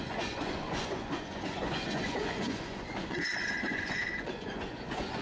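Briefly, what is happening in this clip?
Freight train of covered hoppers and tank cars rolling past close by, the wheels clicking steadily over the rail joints.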